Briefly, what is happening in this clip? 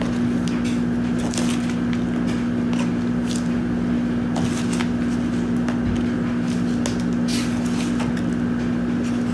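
Potting soil being scooped with a plastic spoon and dropped into a small plastic plant pot: soft, scattered scraping and rustling. A steady low hum runs underneath.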